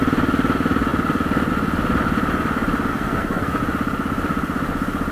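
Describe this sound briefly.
Off-road motorcycle engine running steadily under way, heard from the handlebars.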